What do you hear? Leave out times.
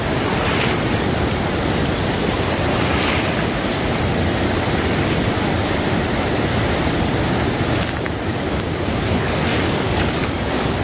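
Steady rushing of a fast river running through rapids, with wind gusting on the microphone.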